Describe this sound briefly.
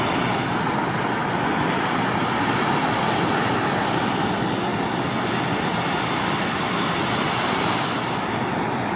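Gas torch flame burning with a steady hiss as it heats raw steel to bring up blue and brown temper colours.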